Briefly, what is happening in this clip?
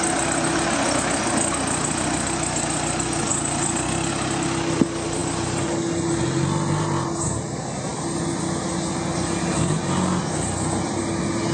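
Off-road 4x4 engines running at low revs as lifted trucks crawl one after another over a rough trail.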